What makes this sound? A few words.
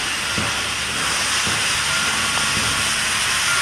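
steam locomotive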